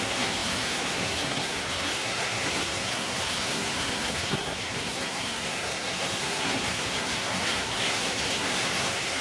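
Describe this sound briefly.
Electric peanut shelling machine running steadily: a constant motor hum with a dense, busy rattling noise over it.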